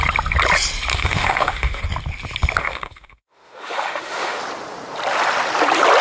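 Lake water splashing and sloshing around a camera held right at the surface, with a swimmer thrashing close by. It cuts off abruptly about three seconds in, and after a brief gap a smooth rush of noise swells and fades.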